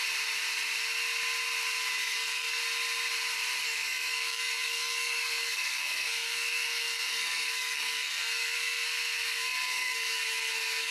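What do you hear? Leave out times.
Chainsaw running steadily at high speed as it cuts feather grooves into a wooden owl carving.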